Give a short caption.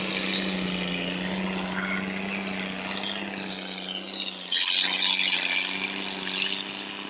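Diesel engine of a log-laden semi-truck running steadily and slowly fading.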